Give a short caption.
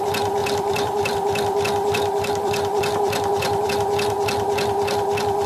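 Electric sewing machine stitching fabric at a steady speed, its motor running under a regular ticking of the needle strokes.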